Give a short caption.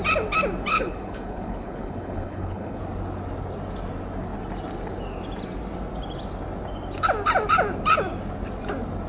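Western gray squirrel giving its loud alarm call.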